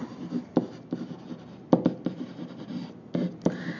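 Handwriting strokes: faint scratching of a pen or stylus tip across the writing surface, with several light sharp taps as the letters are put down.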